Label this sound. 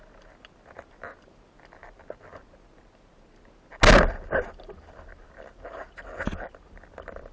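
speargun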